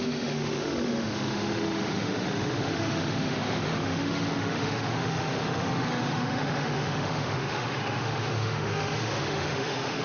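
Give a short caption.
Several street stock race cars' engines running together at racing speed, overlapping, their pitch rising and falling as they rev up and ease off.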